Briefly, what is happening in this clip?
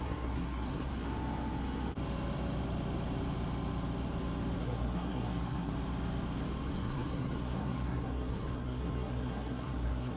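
Kubota M6060 tractor's diesel engine running steadily as the tractor drives along a rough dirt track, heard loud and close from the operator's seat.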